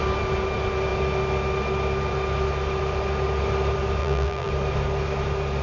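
Land Rover Series 3 heard from inside the cab at a steady cruise: engine and drivetrain rumble with a steady whine at one pitch over it. The whine comes from the drivetrain, which the owner takes for a noisy bearing in the back axle.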